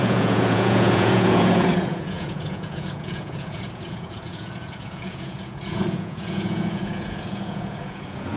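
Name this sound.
car engine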